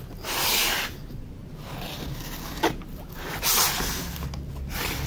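Flat metal blade scraping wet grout across a board, in separate strokes: a longer one near the start and a shorter one about three and a half seconds in, with a small click between them.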